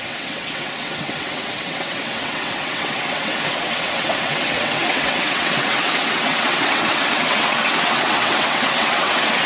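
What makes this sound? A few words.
stream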